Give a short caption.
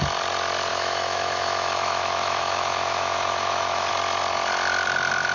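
Small 12 V portable tyre-inflator compressor running steadily, pumping air into a brake caliper to push its seized piston out.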